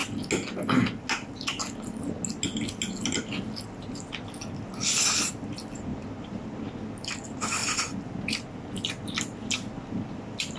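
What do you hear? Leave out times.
Close-miked eating sounds of a person chewing stir-fried noodles and sausage.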